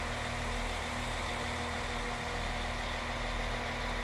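Diesel multiple unit standing at the platform with its engine idling, a steady hum with a low rumble. A short beep sounds right at the end.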